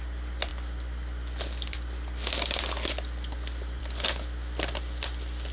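Shiny foil-lined snack bag of cheese curls crinkling as it is handled and turned over, in scattered crackles that come thickest about two and a half seconds in.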